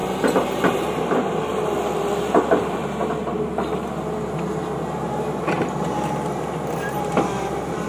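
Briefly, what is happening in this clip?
Tata Hitachi EX200LC crawler excavator working: its engine runs steadily with a faint wavering whine.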